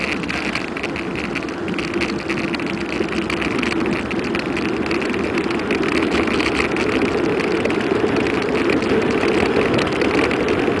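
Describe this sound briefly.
Steady rushing noise of a mountain bike coasting fast downhill on asphalt: wind on the microphone mixed with the tyres running on the road, with a few light clicks.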